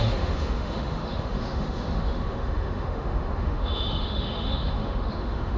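Outdoor field-recording ambience: a steady low rumble, with a few faint short high chirps about half a second in and a thin high trilling tone around three and a half to four and a half seconds in.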